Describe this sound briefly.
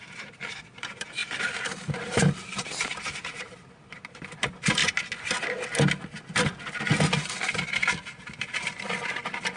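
Hands taking apart the plastic housing of a 3D printer.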